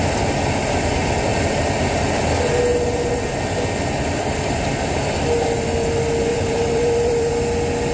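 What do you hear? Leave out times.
Wirtgen W 120 XFi cold milling machine running under load, its diesel engine and cutting drum grinding up asphalt pavement in a steady heavy din.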